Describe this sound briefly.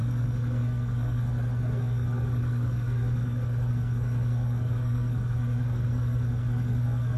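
Loud steady low hum, unchanging, with a fainter tone an octave above it. Faint distant voices come and go underneath.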